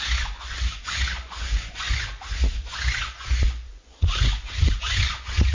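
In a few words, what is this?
roller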